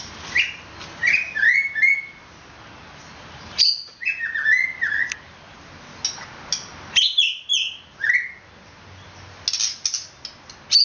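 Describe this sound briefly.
White-rumped shama (murai batu) singing.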